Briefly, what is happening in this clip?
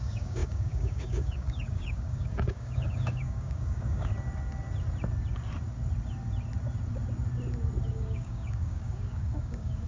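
Chickens clucking and calling, with many short high chirps throughout over a steady low rumble.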